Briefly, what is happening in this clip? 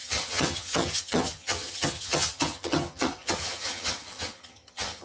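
Rolling pin knocking on a plastic bag on a wooden counter to crush its contents, a rapid run of knocks with the bag crinkling.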